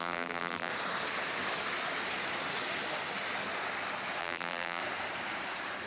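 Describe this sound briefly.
Water rushing steadily down a small stone spillway into a concrete channel.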